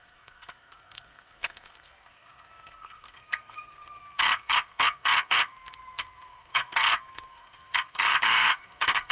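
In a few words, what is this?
hammer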